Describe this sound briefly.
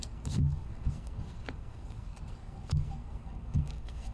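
Trading cards and hard plastic card holders being handled, giving scattered light clicks and taps over a steady low hum.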